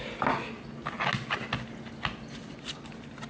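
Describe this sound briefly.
Hands unpacking a US Mint proof set: the clear plastic case and foam insert being lifted, shuffled and set down, making a string of light taps, rustles and scrapes.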